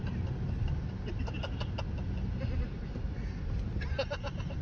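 Steady low road and wind rumble inside the cabin of a moving Tesla Model S Plaid, with a few light clicks and short high-pitched sounds from the occupants, the clearest about four seconds in.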